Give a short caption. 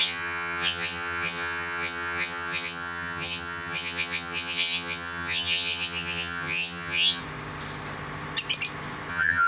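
Lovebirds in an aviary giving shrill, high chirps in quick clusters again and again.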